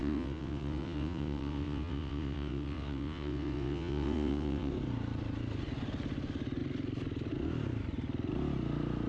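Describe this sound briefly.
Dirt bike engine running under load, its pitch rising and falling repeatedly as the throttle is worked on and off.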